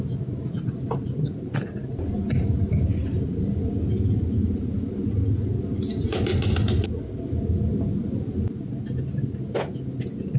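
A block of reformed powder being crushed by hand, giving scattered crunches and clicks, with a quick run of crackles about six seconds in.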